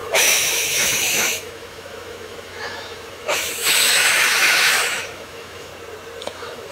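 A child breathing right against a phone's microphone: three long, rushing breaths about three seconds apart.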